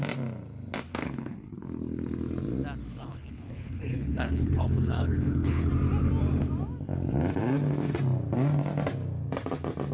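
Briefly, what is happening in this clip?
A car engine running.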